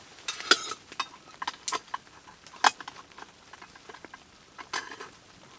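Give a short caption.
A few sharp metallic clinks and clicks from handling a small camping wood stove and the pot sitting on its top; one clink rings briefly.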